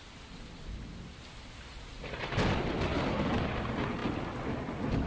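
Steady rain with thunder: a low rumble of thunder swells in about two and a half seconds in and rolls on over the rain.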